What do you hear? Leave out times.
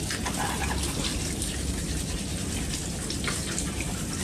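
Hand-held shower sprayer at a salon shampoo bowl, spraying water over a client's lathered hair and into the basin as the shampoo is rinsed out.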